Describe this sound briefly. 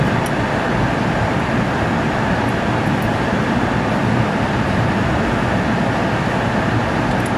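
Steady drone of running plant-room machinery, overlaid with a few light metallic clinks of hand tools on a fitting.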